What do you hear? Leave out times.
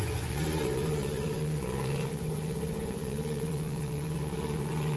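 1969 Oldsmobile Cutlass's Rocket 350 V8 pulling under acceleration, heard from inside the cabin.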